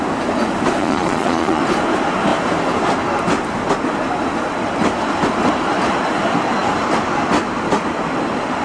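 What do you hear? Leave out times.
Narrow-gauge steam train passing close by.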